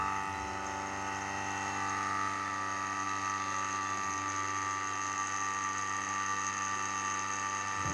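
Electric vacuum pump running steadily, drawing the air out of a vacuum chamber. It is a constant, even hum.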